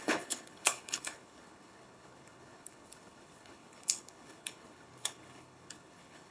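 Small sharp clicks and taps of hands working tape onto a valve stem tip on a cylinder head. There is a cluster of them in the first second and a half, then a few single clicks later on.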